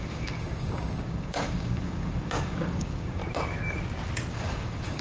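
A series of sharp, short clicks, about one a second and unevenly spaced, the loudest about one and a half seconds in, over a low steady hum.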